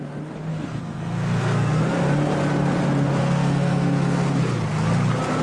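Yamaha WaveRunner FX HO personal watercraft running at low cruising speed. The engine hum eases off briefly near the start, then picks back up and holds steady over the hiss of water and wind.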